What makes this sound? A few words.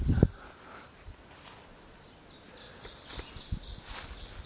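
footsteps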